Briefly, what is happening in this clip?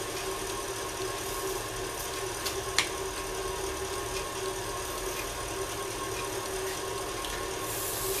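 Thin padauk veneer rubbing against a hot bending iron as it is pressed and worked by hand, over a steady hum and hiss.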